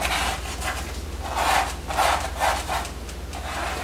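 Small brush dragging oil paint across stretched canvas: several soft, brief rubbing strokes, over a steady low hum.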